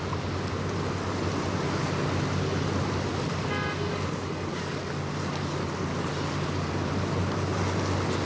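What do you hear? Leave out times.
A large lake freighter's machinery drones in a steady low hum as the ship passes close by, under a broad wash of wind and water noise.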